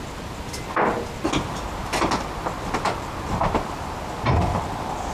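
Sawn lumber boards being set down on a stack: a string of irregular wooden knocks and clacks, the heaviest a dull thump about four seconds in.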